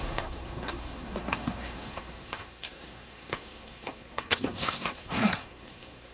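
A spring mouse trap snaps shut on a hand with one sharp crack, followed by a sharp breath and a short falling cry of pain. Faint scattered clicks of rummaging come before it.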